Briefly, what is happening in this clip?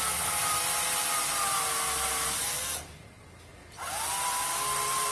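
Cordless drill with a thin bit boring a pilot hole for a screw into a wooden cabinet panel.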